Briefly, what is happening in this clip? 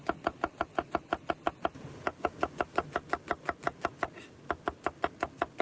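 Knife chopping rapidly on a wooden board.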